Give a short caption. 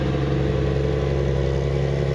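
Caterpillar Challenger rubber-tracked tractor's diesel engine running under load while working a silage heap with a push blade.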